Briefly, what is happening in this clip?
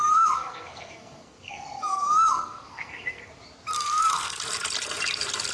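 Birds calling.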